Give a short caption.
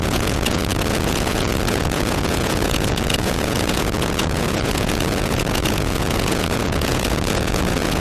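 Sikorsky CH-53E Super Stallion helicopter carrying an external sling load, heard from just beneath the fuselage: a steady, loud rush of rotor wash and engine noise with wind buffeting the microphone.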